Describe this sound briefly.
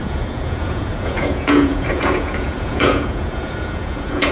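Metal clinks and knocks from a brass valve and threaded steel pipe fittings being handled and threaded into place by hand: about half a dozen sharp taps, some with a short ring.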